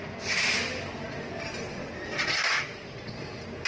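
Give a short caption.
Light metallic clicks of the sheet-metal transmission pan and strainer being handled on a steel tray.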